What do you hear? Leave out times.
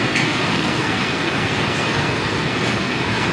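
Long freight train of covered wagons rolling past: a steady rumble and rattle of steel wheels on rail, with a faint high-pitched wheel squeal.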